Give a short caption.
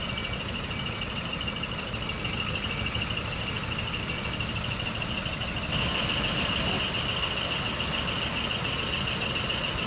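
Diesel truck engines idling with a low rumble, under a steady high-pitched whine.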